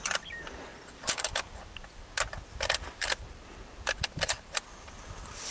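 Ammunition being loaded by hand: about a dozen light, sharp metallic clicks at an irregular pace, the loudest about a second in.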